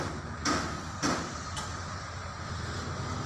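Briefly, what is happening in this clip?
Diesel engine of a truck-mounted crane running steadily.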